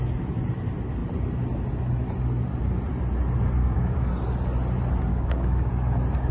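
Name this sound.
traffic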